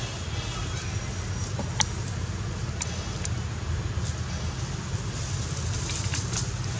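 Steady low rumble of wind on the microphone, with scattered crackling rustles and one sharp click about one and a half seconds in, from leafy branches shaken by a young macaque swinging on them.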